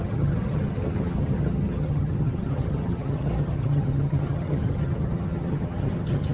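City bus engine drone heard from inside the bus as it pulls away and accelerates, loudest about one and a half to two and a half seconds in, with a few short rattling clicks near the end.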